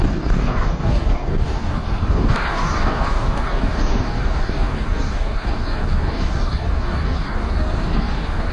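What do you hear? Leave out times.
Motorcycle riding at road speed: engine and road noise under a heavy, steady low rumble of wind on the microphone.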